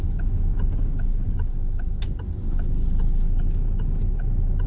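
Car's turn-signal indicator ticking steadily, about two and a half ticks a second, over the low rumble of the engine and tyres heard inside the cabin.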